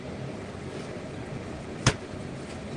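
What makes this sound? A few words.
knock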